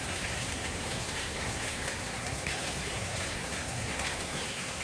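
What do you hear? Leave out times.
Steady rain falling.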